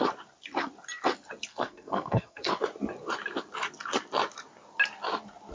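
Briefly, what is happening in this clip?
Two people biting into and chewing brioche bun sandwiches of ham, egg, cheese and lettuce, picked up close on clip-on mics. It is an irregular run of soft crunches and mouth sounds.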